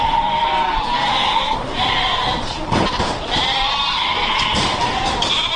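A pen of Scottish Blackface sheep bleating, many voices overlapping without a break, with a few sharp knocks among them.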